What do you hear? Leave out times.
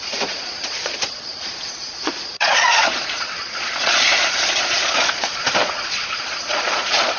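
Steady high-pitched insect chorus.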